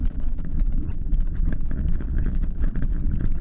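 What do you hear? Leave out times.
An 8 mph electric mobility scooter driving over tarmac, heard from on board. Its motor and drivetrain give a steady low hum with a faint whine, over tyre noise and constant small rattles from the body.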